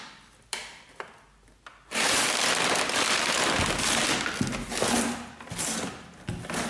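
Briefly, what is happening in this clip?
A cardboard box being opened by hand: crinkling and knocking of the cardboard.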